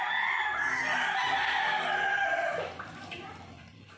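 A rooster crowing: one long drawn-out call that falls in pitch and fades out about three seconds in.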